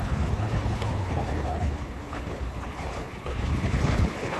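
High-reach demolition excavator working, its engine rumbling steadily as the jaw attachment on the long arm bites into the concrete roof slab. A louder, rougher crunching stretch comes a little before the end.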